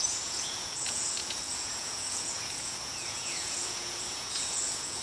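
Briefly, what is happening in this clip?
A steady, high-pitched insect chorus in a summer field. Over it come faint rustling and two sharp clicks as a burlap tree wrap is handled and lifted off a stump.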